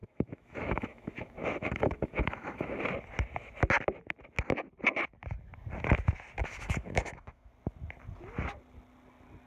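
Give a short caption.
Muffled, indistinct voices mixed with loud knocks, rubbing and clicks from a phone being handled close to its microphone.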